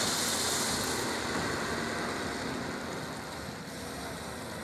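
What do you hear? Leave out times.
Volvo EC210B excavator's diesel engine running steadily under working load with its hydraulics.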